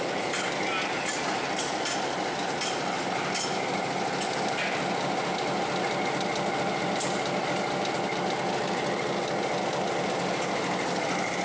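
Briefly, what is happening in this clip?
Diesel switcher locomotive's engine running steadily.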